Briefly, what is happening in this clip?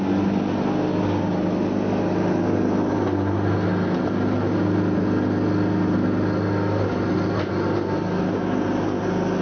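Electric-motor-driven grinding mill running steadily while grinding organic waste into feed, with a steady hum under the rough grinding noise.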